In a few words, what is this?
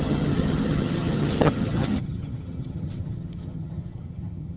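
machine hum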